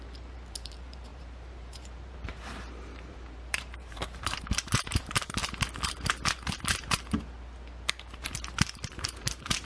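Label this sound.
screwdriver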